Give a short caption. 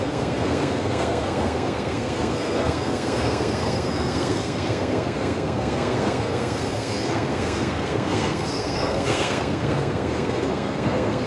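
Freight train of flat wagons loaded with steel coils rolling steadily past.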